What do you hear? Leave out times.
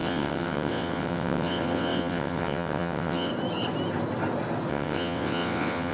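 Birds giving short, repeated calls in quick groups over a steady background hum.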